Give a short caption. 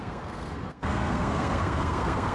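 Steady outdoor background noise: a hiss with a low rumble like distant city traffic.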